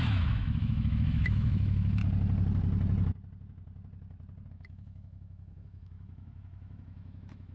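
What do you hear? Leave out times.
Vehicle engine revving up and down several times over a steady running note.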